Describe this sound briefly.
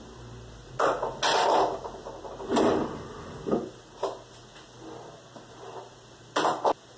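Knocks and clattering bumps of things being handled at a bathroom vanity with a tiled countertop and a drawer.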